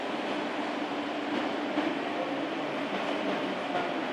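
Steady rushing noise of ventilation and machinery, with a low steady hum under it.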